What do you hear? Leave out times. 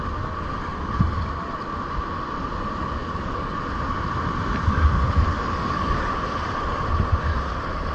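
Whitewater rapids rushing steadily, with wind rumbling on the microphone.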